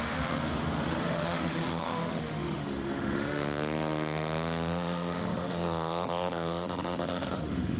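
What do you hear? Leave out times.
A pack of flat-track racing motorcycles running at race speed around a dirt oval, their engine notes rising and falling as they go through the turns.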